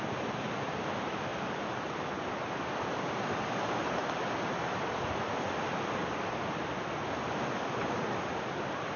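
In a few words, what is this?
surf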